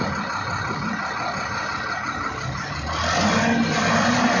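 Wheel loader's diesel engine running under load, revving up about three seconds in and growing louder.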